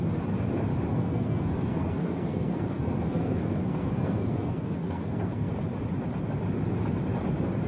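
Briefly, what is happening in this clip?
Long container freight train passing steadily: a continuous rumble of its wagons' wheels on the track.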